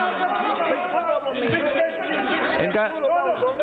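Many voices talking over one another at once: a commotion of overlapping chatter.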